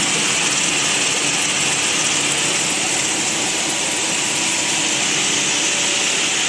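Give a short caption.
Biodegradable granule extrusion line running.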